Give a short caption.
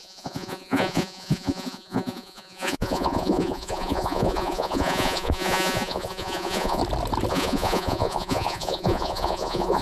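Water splashing and trickling, with scattered knocks and clicks of handling.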